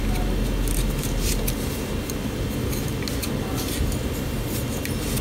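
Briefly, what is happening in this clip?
Wooden double-pointed knitting needles clicking lightly against each other, with yarn rubbing, as stitches are knit and cast off: scattered faint clicks over a steady low hum.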